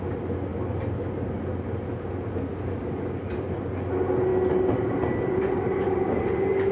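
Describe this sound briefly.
Seibu 2000 series electric train accelerating away from a station, heard from inside the car.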